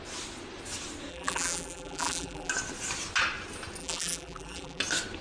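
A spoon scraping and clinking against a stainless steel bowl while stirring semolina and curd into a thick mix. The strokes come irregularly, with a few sharper clinks, the loudest a little after three seconds in.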